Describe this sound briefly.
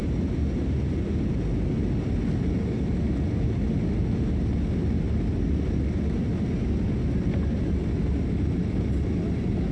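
Steady low roar of an Airbus A320's engines and rushing air, heard inside the passenger cabin during descent.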